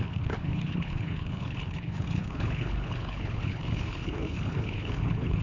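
Small vehicle engine running steadily at low speed, a low, even throb.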